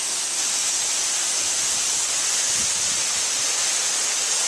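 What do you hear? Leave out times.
Waterfall pouring off a rock overhang and splashing onto rocks: a steady, even hiss of falling water.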